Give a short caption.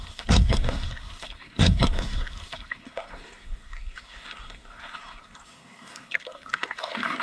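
Wooden canoe paddle strokes in river water, splashing and gurgling past the canoe.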